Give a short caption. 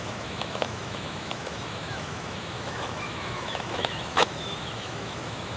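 Scattered sharp cracks and rustles as a durian's spiky husk is pried apart by hand.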